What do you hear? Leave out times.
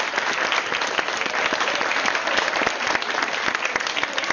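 A large audience of schoolchildren applauding steadily.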